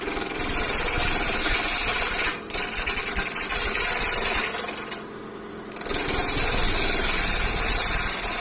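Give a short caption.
A hand-held turning tool cutting the rough outside of a very hard mastic wood blank spinning on a wood lathe: a loud, rasping hiss of shavings being cut.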